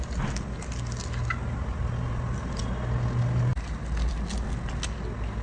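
Light crinkles, taps and clicks of a paper strip and tape being handled and pressed onto a plastic bottle, over a steady low hum.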